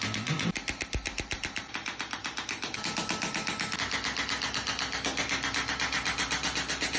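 Radial shockwave therapy handpiece firing against a patient's shoulder: a rapid, even train of sharp clicks that runs without a break.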